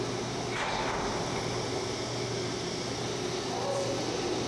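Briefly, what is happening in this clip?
Carrier Comfort Series central air-conditioner condensing unit running in cooling mode.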